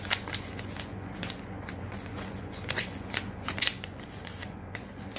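Folded paper being handled and creased by hand: irregular crisp rustles and crackles, with a few sharper snaps.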